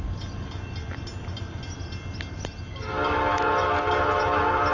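Diesel locomotive's multi-note air horn sounding one long blast that starts about three seconds in, over a steady low rumble of the approaching Norfolk Southern coal train.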